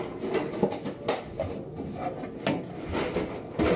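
Handling noises at a kitchen counter while icing cookies: rustling, and several light knocks and taps as a paper icing cone and cookies are moved about. The handling gets louder near the end.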